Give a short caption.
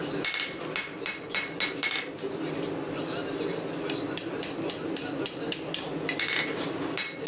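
Blacksmith's hammer striking a red-hot steel bar on an anvil, shaping it into an S-hook. The blows come in quick runs with short pauses between them, and each run leaves the anvil ringing.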